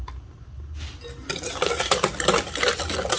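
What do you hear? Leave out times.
Wire whisk beating egg and sugar in a glass bowl, its metal wires rattling quickly against the glass in two long spells.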